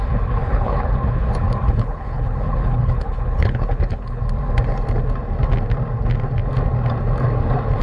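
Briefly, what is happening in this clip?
Wind buffeting the microphone of a camera on a racing bicycle at speed, over a steady rumble of tyres on pavement, with a faint steady hum and frequent small clicks and knocks.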